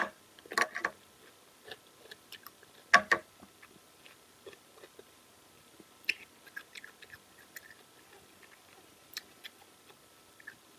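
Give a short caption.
Crunching of raw cucumber being bitten and chewed close up.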